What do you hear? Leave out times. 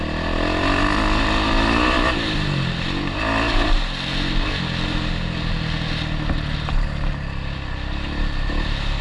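Motocross bike engine heard from on board the bike. It revs up and drops back over and over as the rider accelerates and shifts through the gears on the rough track.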